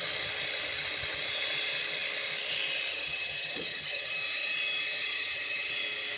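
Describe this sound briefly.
Small drone motor spinning the rotor blades of a homemade plastic-bottle helicopter: a steady high-pitched whine with the whir of the blades.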